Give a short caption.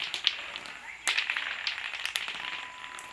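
Lato-lato clacker toy, its two hard plastic balls knocking together in sharp, irregular clacks as it is swung.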